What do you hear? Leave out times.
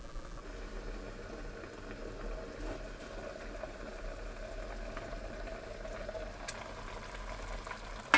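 Food bubbling and simmering in a pan on a portable gas cassette stove, over a steady hiss.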